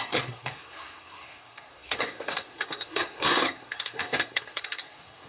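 Metal pressure cooker lid being put on and closed: a few sharp metal knocks at the start, then a quick run of clicks, clinks and scraping metal from about two seconds in until near the end.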